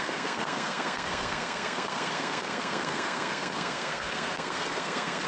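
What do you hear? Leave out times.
Steady downpour of rain, with many sharp close drop strikes over the hiss.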